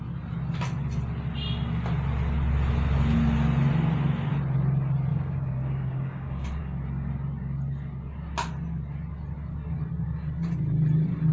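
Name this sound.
vehicle engine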